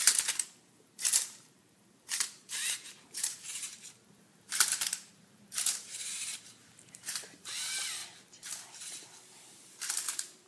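Lego Mindstorms NXT servo motors of a Tilted Twister Rubik's cube robot working in a series of short whirring bursts, roughly one a second, some with a whine that bends in pitch, mixed with plastic clicks. The bursts are the robot carrying out its solving moves, flipping the cube with its arm and turning it on the turntable.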